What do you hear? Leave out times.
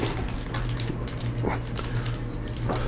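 Foil trading-card pack crinkling as gloved hands handle it and tear it open, with scattered crackles over a steady low hum.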